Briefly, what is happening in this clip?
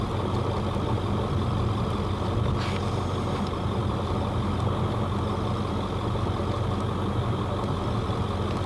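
A vehicle engine idling with a steady low hum.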